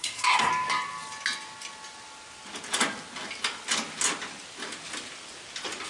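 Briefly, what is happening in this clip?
Metal clanks and knocks of a steel propane cylinder being handled and set in place under a gas grill.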